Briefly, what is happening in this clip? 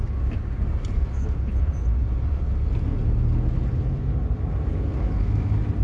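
Car engine and road noise heard from inside the cabin while driving slowly, a steady low rumble with the engine note shifting in places.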